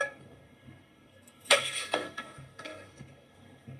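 Steel serving spoon scraping and knocking against the side of a metal cooking pot as cooked biryani rice is stirred, a handful of short scrapes with the loudest just under two seconds in.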